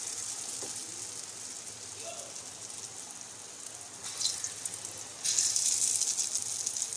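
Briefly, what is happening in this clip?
Hot mustard oil sizzling in an aluminium wok as small dollops of ground matar dal batter are dropped in by hand to fry as fritters.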